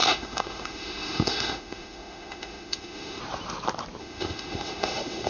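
A Velcro fastening on a spectacle case ripping once, sharply and briefly, at the very start. Soft clicks and rustles follow as the spectacles and cases are handled.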